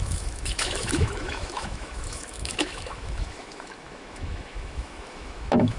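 Water splashing and lapping against a moving canoe's hull, with wind buffeting the microphone for the first few seconds. A few sharp knocks come through, the loudest near the end.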